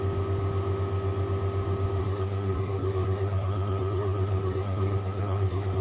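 Steady electrical mains hum: a low drone with an even, rapid flutter, with fainter high whines and a light hiss above it.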